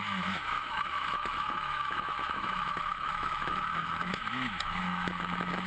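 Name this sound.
dirt bike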